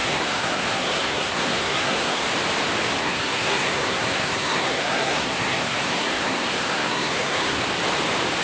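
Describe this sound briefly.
FlowRider surf machine running: a steady, even rush of a thin sheet of pumped water flowing fast up its ramp.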